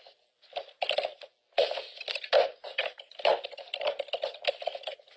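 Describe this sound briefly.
Sheets of paper rustling and being handled in irregular bursts, with a few sharp knocks.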